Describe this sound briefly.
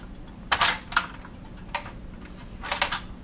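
Plastic retaining clips of an AEG condenser dryer's control panel fascia being released by hand: a scattering of sharp plastic clicks and snaps, some in quick pairs, over a low steady hum.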